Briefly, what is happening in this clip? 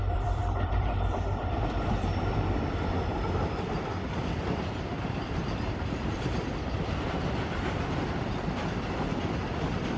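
EMD WDG4 diesel locomotive passing with a deep engine hum.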